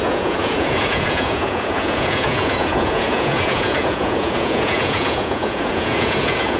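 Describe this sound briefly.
Norfolk Southern freight train's covered hoppers and boxcars rolling past close by. Steel wheels make a steady, loud rumble on the rails, with a repeated clickety-clack as the wheel sets cross the rail joints.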